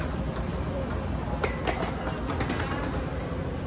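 Hard-shell suitcases rolling onto a metal roller conveyor at a baggage scanner: a steady rumble with a run of sharp clicks and knocks from about one and a half seconds in.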